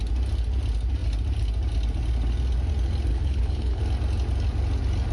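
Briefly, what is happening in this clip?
Beechcraft Baron's left engine, an air-cooled flat-six Continental, idling steadily just after being started, heard from inside the closed cabin.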